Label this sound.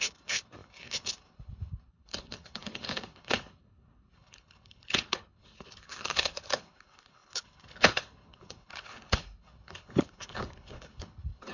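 plastic bag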